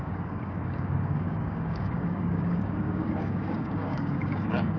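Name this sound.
engine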